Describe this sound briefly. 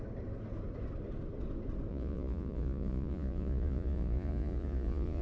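Diesel locomotive engine running as the train rolls along the platform.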